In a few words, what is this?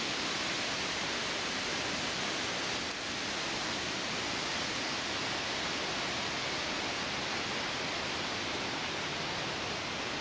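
rushing noise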